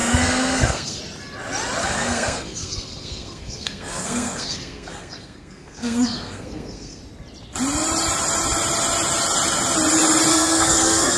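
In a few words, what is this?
RC excavator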